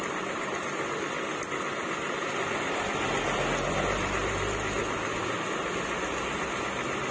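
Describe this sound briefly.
Coach diesel engine idling steadily under a constant hiss of rain.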